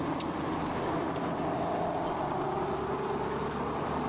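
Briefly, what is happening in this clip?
Off-road 4x4's engine running loudly and steadily as it is driven over terrain, its pitch rising and falling slightly with the throttle.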